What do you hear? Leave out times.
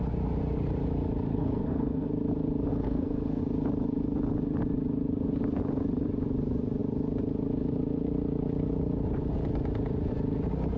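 Dirt bike engine running steadily at low trail speed.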